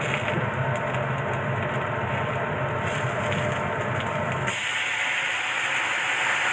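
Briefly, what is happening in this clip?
Vegetables frying in a hot frying pan, a steady crackling sizzle with many small pops.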